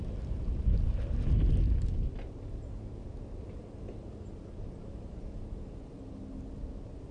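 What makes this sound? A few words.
wind noise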